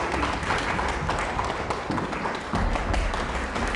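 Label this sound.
audience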